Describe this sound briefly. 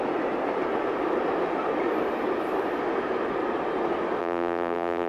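Long container freight train passing at speed: a steady noise of wagon wheels running on the rails, constant in loudness throughout.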